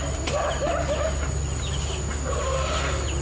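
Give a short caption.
Domestic fowl calling.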